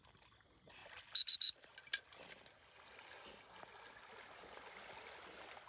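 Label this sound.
dog whistle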